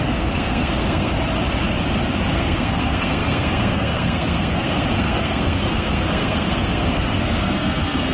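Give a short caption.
Large waterfall rushing.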